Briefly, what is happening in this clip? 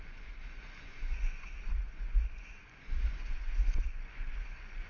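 Wind buffeting a helmet-mounted camera's microphone and the rumble and rattle of a mountain bike rolling fast down a dirt and rock trail.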